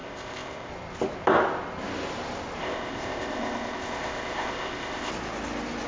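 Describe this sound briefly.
Flat hand file rasping along the edge of a fibreglass circuit board, filing down the leftover breakaway tabs, in a steady scrape that swells and fades with the strokes.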